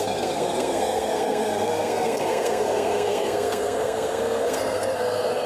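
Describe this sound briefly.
TRX-4 RC crawler driving over rough trail: its electric motor and gears whine, rising and falling with the throttle, over the scraping and rattling of the truck and tyres on rock and dirt.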